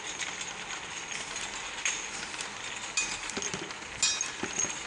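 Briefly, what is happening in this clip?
MT-200 automatic round-bottle labeling machine running: small glass bottles clink sharply against each other and the steel guide rails as the conveyor carries them through the labeling belt, over a steady machine running noise.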